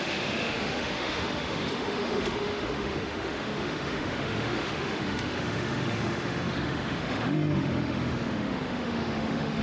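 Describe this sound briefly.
Continuous rushing road and wind noise heard from a moving bicycle in city traffic.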